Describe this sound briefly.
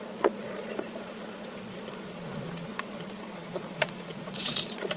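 Small wooden toy-plane parts being handled and rubbed on a workbench: scattered taps, clicks and brief scraping, over a steady low hum.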